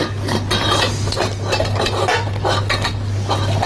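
Silicone spatula pressing and scraping roasted fish heads and bones in a stainless-steel mesh sieve over a saucepan, with irregular clinks and scrapes, to squeeze the last juices into the sauce. A steady low hum runs underneath.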